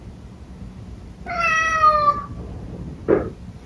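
A domestic cat meows once, a single call about a second long that falls slightly in pitch. About a second after the meow comes a brief, short sound.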